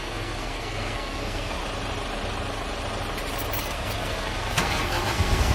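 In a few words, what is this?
truck engine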